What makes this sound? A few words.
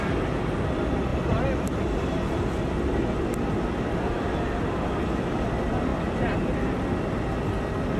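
traffic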